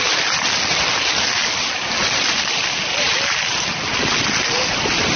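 Fountain water jets spraying up and splashing down close all around, a steady rushing hiss of falling water that swells and eases.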